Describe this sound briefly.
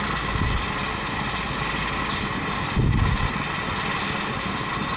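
Coleman G.I. pocket stove, a pumped pressure stove, burning with a steady hiss from its burner under a bowl of melting wax.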